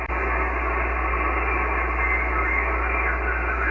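Steady hiss of shortwave band noise from an Icom IC-7300 transceiver's speaker in sideband receive, with its top end cut off by the receive filter, plus a faint click about a quarter second in. The receiver is open after a call, with no station answering clearly.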